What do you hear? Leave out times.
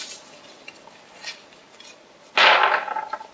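Small metal binocular parts handled in gloved hands: faint clicks and rubs.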